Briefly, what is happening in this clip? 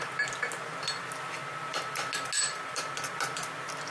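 A metal spoon clinking and scraping against a small glass bowl while stirring soy-sauce koji into mayonnaise.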